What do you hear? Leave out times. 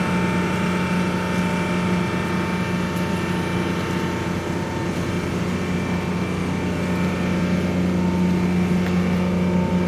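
Steady drone of a running diesel engine at a railway station, a few level tones held without change.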